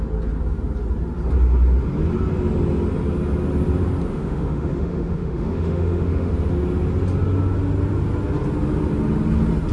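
Cummins ISCe 8.3-litre diesel of a Transbus ALX400 Trident double-decker bus with a ZF Ecomat automatic gearbox, heard from inside the bus as it drives along. A brief louder low thud comes about one and a half seconds in.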